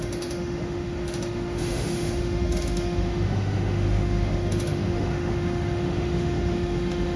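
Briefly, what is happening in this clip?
Steel crank-arm tubes and vise parts clinking and knocking against the mill's steel fixtures as the tubes are handled in and out of the vises. There are a few sharp metal clanks.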